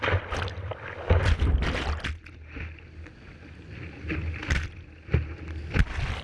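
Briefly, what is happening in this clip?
Whitewater rapids rushing around a kayak, with waves and spray repeatedly slapping against the bow close to the microphone.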